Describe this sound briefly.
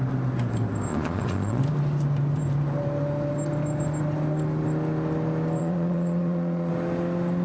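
Car engine heard from inside the cabin while lapping a circuit.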